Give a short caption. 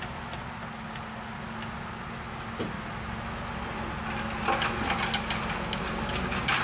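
Eschlböck Biber 84 wood chipper, driven by a John Deere 8360R tractor, chipping tree trunks fed in by its crane.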